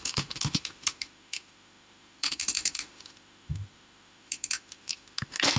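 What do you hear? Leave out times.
Typing on a computer keyboard: several bursts of rapid key clicks with short silent pauses between them.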